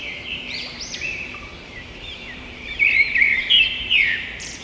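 Birds singing: many short, arching chirps overlapping, a little louder about two and a half to four seconds in.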